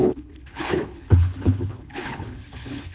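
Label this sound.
shovel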